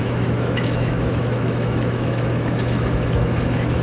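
Several puppies eating wet raw food from a stainless steel saucer pan: wet smacking and lapping with a few faint clicks, over a steady low hum.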